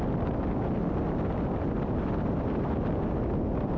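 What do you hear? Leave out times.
Wind buffeting the microphone and road noise from a moving car, a steady, even noise with no distinct events.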